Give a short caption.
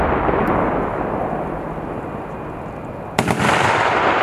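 Rumble of a large explosion on a live-fire range, echoing and dying away.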